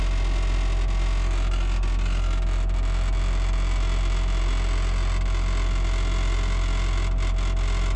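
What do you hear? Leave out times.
Skid-steer loader's diesel engine running steadily, heard from inside the operator's cab, with the higher machinery noise rising and falling a few times as the machine works.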